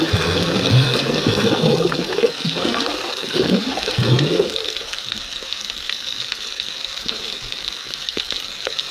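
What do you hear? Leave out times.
Underwater ambience picked up by a camera resting on the sea bed: a steady hiss dotted with many small clicks.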